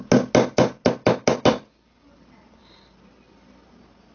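Eight quick hammer blows on a steel socket used as a drift, driving a bearing into a Bajaj CT100's aluminium crankcase half; the strikes stop about one and a half seconds in.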